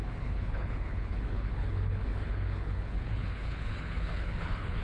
Tiehua Rd., Taitung City - Traffic Sound
Traffic Sound, in the Abandoned train station, Binaural recordings, Zoom H4n+ Soundman OKM II